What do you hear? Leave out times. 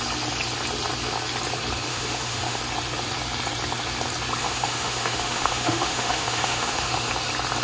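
Onion fritters in gram-flour batter deep-frying in hot oil in a cast-iron kadai: a steady bubbling sizzle.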